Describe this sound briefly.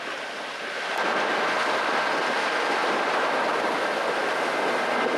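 Open-sea waves and wind rushing past a sailboat, with wind buffeting the microphone.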